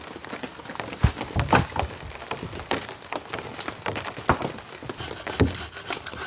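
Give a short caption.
Damp sticks and twigs being snapped and handled for firewood: irregular sharp cracks and knocks, with a few short crinkly rustling stretches.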